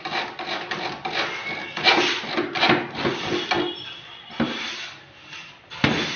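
Cordless drill driving screws through the steel bracket of a hydraulic bed lift mechanism into the board, in short bursts of spinning up. A sharp knock near the end as the metal lift arm is moved by hand.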